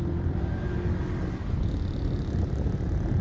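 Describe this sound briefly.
Steady low rumble of engine and road noise from a vehicle driving along a road.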